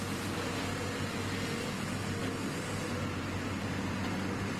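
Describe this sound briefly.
Diesel engines of heavy earthmoving machines, excavators and dump trucks, running steadily at work, with a few sharp knocks.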